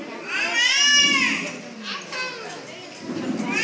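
Children's voices: two long, high-pitched drawn-out calls, rising and falling in pitch, one about a second in and another near the end, over a background of chattering voices.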